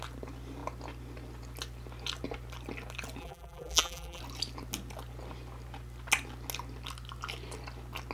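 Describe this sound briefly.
Close-up chewing and crunching of fried, sauce-covered fries and battered shrimp: many sharp crunches and wet mouth sounds.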